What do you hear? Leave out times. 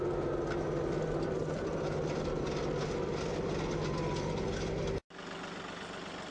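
Tractor engine running steadily under load as it pulls a landscape rake across rough pasture.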